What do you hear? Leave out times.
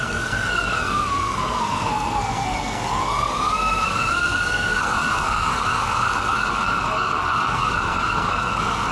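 Ambulance siren wailing in slow sweeps that rise and fall, over steady rain.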